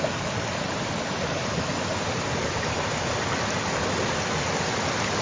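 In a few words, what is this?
stream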